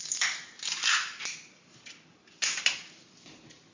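Kitchen handling noise: three short scraping, crinkling bursts, two in the first second and a half and one shortly before three seconds in with a sharp click in it, as ingredients and utensils are handled while measuring out sauce.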